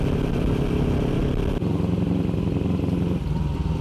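Kawasaki Ninja 300's parallel-twin engine running as the motorcycle is ridden; the engine note changes about halfway through.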